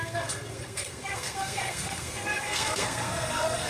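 Large knife chopping fish on a wooden tree-trunk block: one sharp chop about three seconds in, with a few lighter knocks before it, over faint voices.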